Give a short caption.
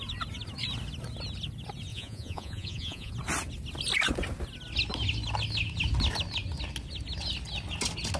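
Chickens clucking close by while dogs eat from a metal bowl, with scattered clicks and knocks.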